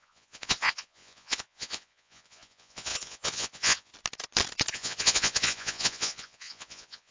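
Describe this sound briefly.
Bricklaying by hand: a trowel scraping wet mortar and tapping bricks down into the bed, in irregular scrapes and knocks with short pauses.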